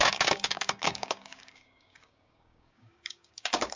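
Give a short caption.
A series of separate crushing sounds under a car tyre.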